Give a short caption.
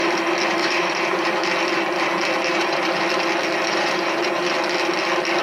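Milling machine slotting head running.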